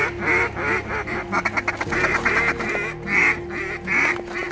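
Waterfowl calling in a busy, fast run of quacks and honks, several calls a second, over a steady low hum.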